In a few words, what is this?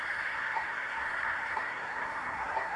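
pedestrian signal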